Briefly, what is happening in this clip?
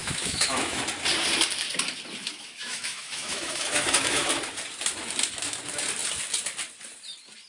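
Domestic pigeons cooing in a loft, with short clicks and scuffles throughout.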